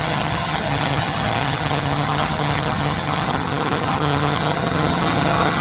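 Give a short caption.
Two drag-racing Mustangs running at the starting line, one a four-cylinder turbo.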